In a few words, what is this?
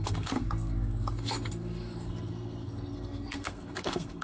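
dog water fountain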